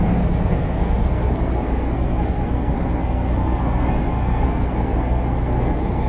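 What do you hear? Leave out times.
Scania lorry cruising at steady motorway speed, heard from inside the cab: an even, low engine drone mixed with tyre and road noise.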